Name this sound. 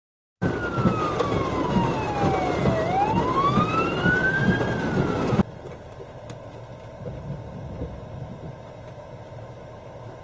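siren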